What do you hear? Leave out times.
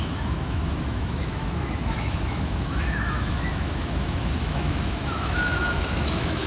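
Outdoor background noise, a steady low hum.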